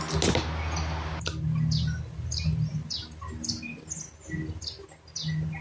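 Rapid clicking of a 3×3 Rubik's cube being turned, ending with a sharp loud click about half a second in. After that, small birds chirp repeatedly in short, high, falling notes.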